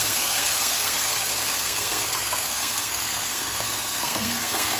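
Chicken pieces frying in oil in a nonstick kadai, a steady sizzle as the water released from the chicken cooks off, with a wooden spatula stirring them.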